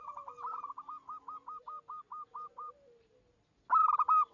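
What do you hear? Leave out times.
Zebra dove (perkutut) cooing.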